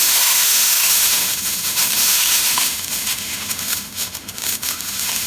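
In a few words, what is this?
plastic gloves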